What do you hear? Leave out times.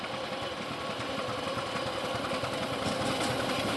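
ChME3 diesel shunting locomotive, with its six-cylinder diesel engine, running light and passing close by, its engine and wheel noise growing louder as it nears.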